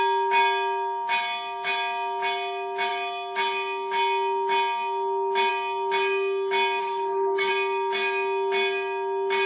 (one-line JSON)
{"title": "CULT/Monastery Nea Moni Chios", "date": "2014-06-12 17:00:00", "latitude": "38.37", "longitude": "26.06", "altitude": "441", "timezone": "Europe/Athens"}